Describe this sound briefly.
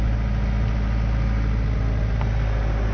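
Hyundai excavator's diesel engine running steadily under load while the bucket digs.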